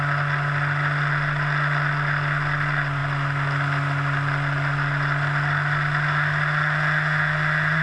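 Electric RC plane's motor and propeller heard from close underneath: a steady, loud buzzing drone over a rush of air, stepping slightly higher in pitch about seven and a half seconds in.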